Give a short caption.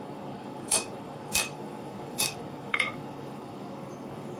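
Hammer blows on a hand punch driving through a hot mild-steel hook end on the anvil: seven sharp metallic strikes.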